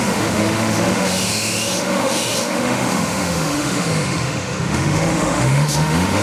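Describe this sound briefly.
Off-road trial 4x4's engine revving up and down over and over as the vehicle works its way through deep mud.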